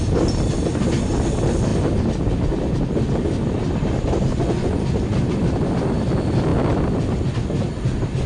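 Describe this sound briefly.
Moving passenger train heard from an open coach door: a steady, loud rumble of the wheels running on the rails.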